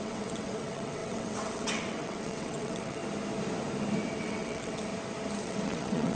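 Steady electrical hum of a laser marking machine with a rotary attachment running, with a short click about one and a half seconds in.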